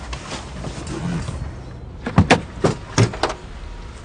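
Car doors and tailgate being handled: about two and a half seconds in, a quick run of five or so sharp clicks and knocks over about a second, over a low steady background rumble.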